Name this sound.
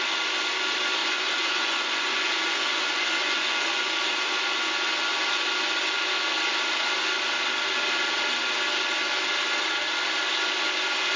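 milling machine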